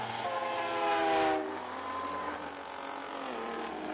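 An air horn sounds one loud blast of about a second, over the steady running of big-rig semi race truck diesel engines.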